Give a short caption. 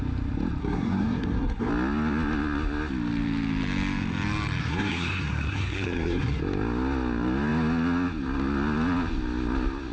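Motocross bike engine heard from on board, revving up and dropping back over and over as the rider accelerates, shifts and shuts off along the dirt track.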